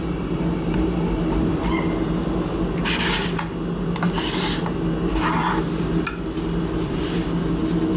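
Chef's knife cutting through a branzino fillet and scraping on a plastic cutting board: a few short strokes, at the start, about three seconds in and about five seconds in, with some light knocks, over a steady low hum.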